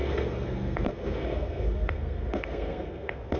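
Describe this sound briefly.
Aerial fireworks bursting.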